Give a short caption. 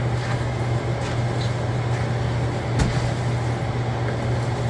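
A steady low hum of a kitchen fan or appliance, with occasional soft scrapes and knocks as a wooden spoon stirs rice in a large aluminium pot.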